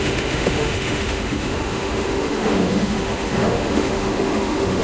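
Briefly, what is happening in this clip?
LEGO monorail train running along its track: the motor and gears make a steady low whirr.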